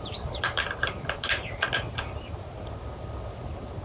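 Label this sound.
birds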